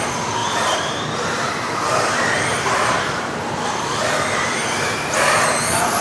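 Several electric modified-class RC off-road cars racing, their motors whining high and gliding up and down in pitch as they speed up and slow for the corners, over tyre noise.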